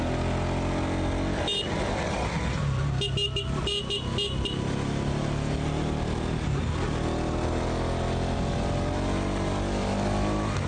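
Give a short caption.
Motor scooter engine running on the move, its pitch rising and falling with the throttle.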